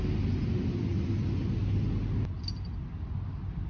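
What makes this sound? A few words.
golf club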